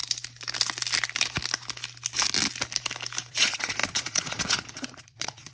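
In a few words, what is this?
foil wrapper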